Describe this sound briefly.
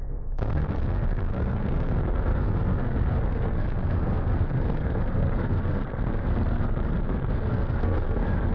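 Loud, steady engine and road noise inside a Lotus Esprit's cabin as it cruises at speed, picked up by a dashcam.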